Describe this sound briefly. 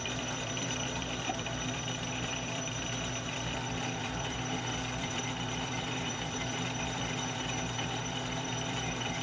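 South Bend metal lathe running steadily at its slow threading speed, the motor and gear train giving a constant hum with a high whine over it.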